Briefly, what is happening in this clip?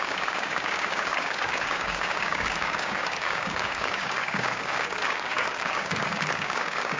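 A large audience applauding: a steady, dense wash of many hands clapping after a speech.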